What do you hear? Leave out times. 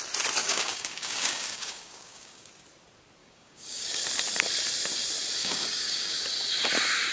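Grass snake hissing defensively.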